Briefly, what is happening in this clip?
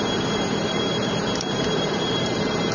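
Cabin noise of a turboprop airliner rolling down the runway after landing: the engine and propeller run steadily with a constant high whine over a rushing rumble, with a few faint clicks.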